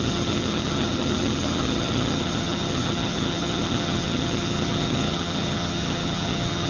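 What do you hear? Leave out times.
Steady electrical mains hum with buzzing overtones and a faint hiss, and no programme sound: the blank gap in a recorded TV broadcast.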